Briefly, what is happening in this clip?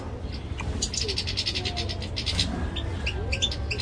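European goldfinches chirping and twittering: short high-pitched calls.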